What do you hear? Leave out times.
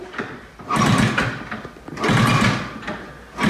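Honda CT70's small single-cylinder four-stroke engine being kick-started over and over: about seven kicks, each spinning the engine in a short burst that dies away before the next kick, with no steady running between. This is the first start attempt after a fresh top-end rebuild with a new piston and cylinder.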